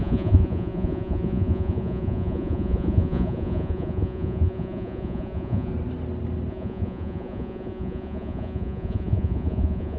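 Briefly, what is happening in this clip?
Car engine and road rumble heard from inside the cabin while driving.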